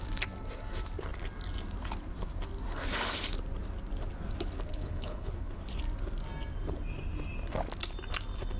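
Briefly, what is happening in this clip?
Close-miked eating: crunchy bites into fried, sauce-coated food and chewing, in scattered crackles with a few louder crunches, over a steady low hum.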